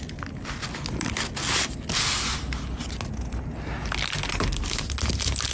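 Paper rustling and crinkling as the pages and paper inserts of a handmade junk journal are turned and handled. There are a couple of soft swishes about one and a half seconds in, then a busier run of crackles in the last second and a half.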